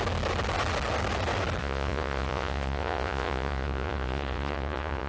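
F-16 fighter jet on its takeoff roll with the afterburner lit: a loud, steady jet roar with a deep rumble, easing a little near the end.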